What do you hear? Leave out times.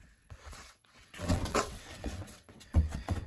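Large cardboard box being opened by hand: flaps pulled back and the box handled.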